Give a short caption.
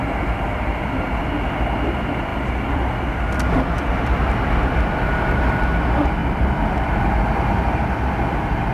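Steady running noise of a train heard from inside the car, a rumble and hiss of wheels on rail, with faint whining tones that drift slowly up and down in pitch.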